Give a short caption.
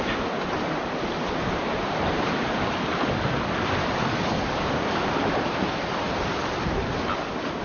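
Whitewater rapids rushing steadily, with wind buffeting the microphone.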